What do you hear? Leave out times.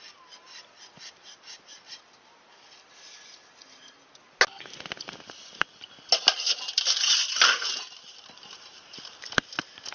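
Cookware clinking, knocking and scraping.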